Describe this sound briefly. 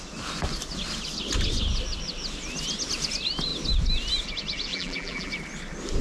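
Songbirds chirping.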